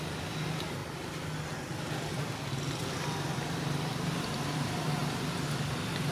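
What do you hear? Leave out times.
A motor vehicle engine running steadily, heard as a continuous low hum under faint background noise.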